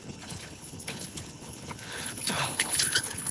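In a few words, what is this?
animals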